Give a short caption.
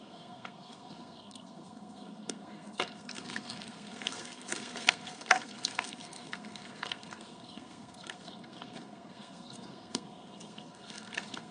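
Blue powdery crumble balls crushed and broken apart by hand in a plastic tub: dense, crunchy crackling with sharp snaps, coming in irregular bursts as the lumps give way, with powder sifting back into the tub.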